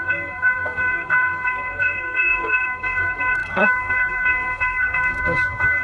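Railroad grade-crossing warning bell ringing rapidly, about three strikes a second, while the crossing gates are down.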